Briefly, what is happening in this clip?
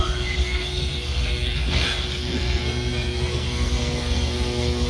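Electric hair clippers buzzing steadily while cutting hair.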